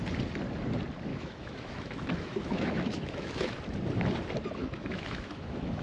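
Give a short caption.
Strong wind buffeting the microphone over choppy open sea, with the rush of water around a small boat.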